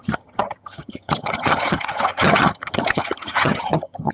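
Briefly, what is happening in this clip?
Cardboard card box being torn open and its plastic-wrapped card packs pulled out: irregular crackling, tearing and rustling with sharp clicks.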